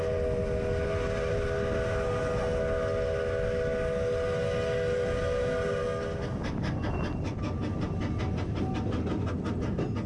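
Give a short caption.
A 2 ft gauge steam train running, heard from the wagon behind the locomotive: a steady rumble and clatter of wheels on the track.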